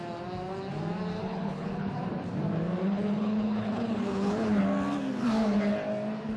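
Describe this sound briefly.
Small racing hatchbacks' engines revving hard, the pitch repeatedly rising and dropping with gear changes and lifts between the cones, with tyres squealing at times.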